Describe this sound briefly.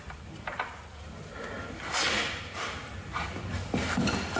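Hydraulic hoses and metal fittings handled at a garden tractor's control valve.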